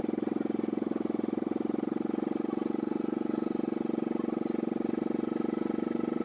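Small engine of a pump boat running steadily at constant speed, a fast, even pulse with no change in pitch.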